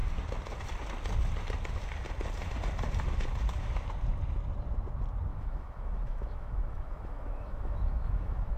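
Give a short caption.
Wind buffeting the microphone: a loud, gusting low rumble.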